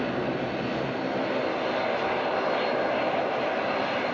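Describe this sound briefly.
Bombardier Dash 8 Q400 turboprop taxiing, its two turboprop engines and propellers giving a steady drone made up of several held pitches.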